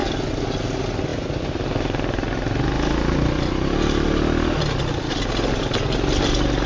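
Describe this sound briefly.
Aveta Ranger Max motorcycle engine running as the bike is ridden, its note rising and falling with the throttle.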